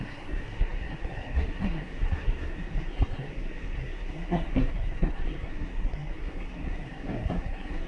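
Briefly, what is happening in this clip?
Seibu 6000 series electric train with a Mitsubishi SiC inverter running.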